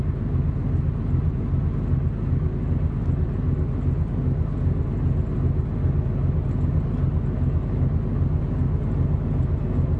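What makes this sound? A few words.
boat engine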